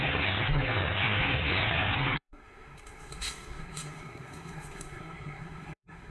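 A plastic bag rustling and crinkling as hands dig shallots out of it, cut off abruptly about two and a half seconds in. After that come quieter scraping and small clicks as shallots are peeled with a paring knife over a plastic cutting board, over a steady low hum.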